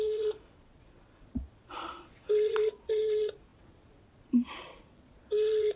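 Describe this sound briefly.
Telephone ringback tone heard through a mobile phone's earpiece.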